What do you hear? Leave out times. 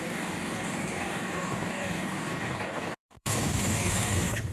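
Steady engine and road noise of a moving vehicle heard from on board, likely an auto-rickshaw.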